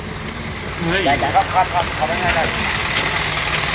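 Diesel truck engine idling with a steady low rumble, with voices talking over it.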